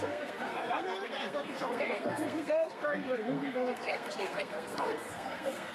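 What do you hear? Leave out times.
Crowd chatter: many people talking over one another, with no single voice standing out.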